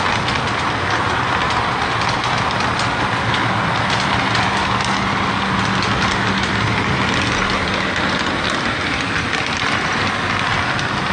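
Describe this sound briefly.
O-gauge model train running along the layout track, heard close up from on board: a steady motor hum and rolling noise with many light clicks.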